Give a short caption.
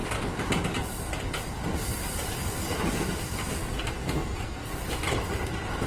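JR 209 series electric train running along the line, heard from inside the front of the car.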